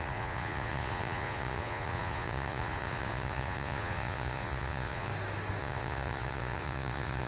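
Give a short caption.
Claas Jaguar self-propelled forage harvester chopping standing corn for silage: a steady mechanical drone with a steady high whine, unchanging throughout.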